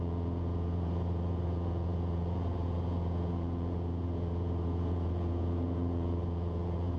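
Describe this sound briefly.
Cessna 172's piston engine and propeller droning steadily in flight, heard from inside the cabin as a loud, even hum.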